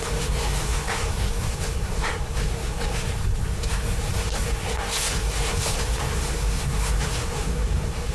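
Hands handling small cloth drawstring pouches, loosening the cords and rustling the fabric, with scattered light clicks and taps; a short low knock near the end as a small case is taken out.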